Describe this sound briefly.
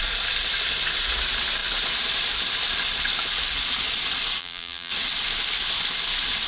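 Buttermilk-battered chicken pieces deep-frying in hot oil in a Dutch pot, a steady sizzle.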